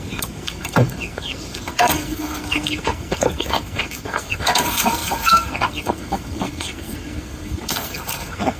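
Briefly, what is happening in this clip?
Chickens clucking faintly in the background, with scattered clinks and taps of a ladle, chopsticks and bowls.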